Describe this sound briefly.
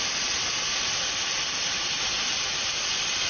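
Plasma arc of a portable CNC plasma cutter cutting steel sheet: a steady, loud, high hiss.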